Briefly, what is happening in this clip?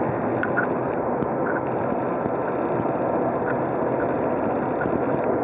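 Steady road and tyre noise with engine hum inside a car's cabin at highway speed.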